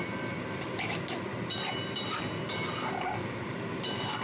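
Onion and ginger-garlic-chilli paste frying in a metal kadai, a steady sizzle, with a metal spatula scraping and stirring against the pan several times. The masala is being fried to drive off the raw smell of the ginger and garlic.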